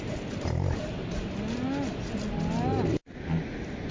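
Yaks in the herd grunting and calling: a low call about a second in, then short rising calls toward the middle. Under them, a regular swish of milk squirting into a metal pail as a yak is hand-milked, until the sound briefly drops out about three seconds in.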